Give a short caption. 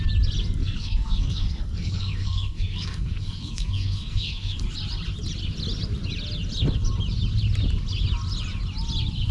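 Outdoor yard ambience of many birds chirping densely, with a few chicken clucks and calls and a low steady hum underneath.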